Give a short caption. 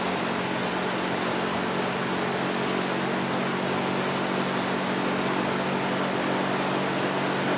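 Steady machine hum with an even hiss, holding one pitch throughout, like a running fan or motor.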